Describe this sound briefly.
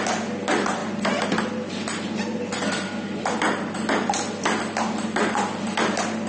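Table tennis rally.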